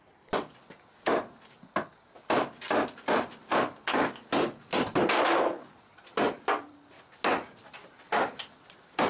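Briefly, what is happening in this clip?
Large hand-forged leaf-spring knife chopping into a 2x4 board.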